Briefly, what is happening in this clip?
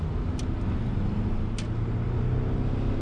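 Road traffic: motor vehicle engines running and moving past.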